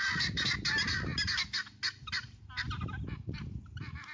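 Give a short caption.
A flock of guineafowl calling together.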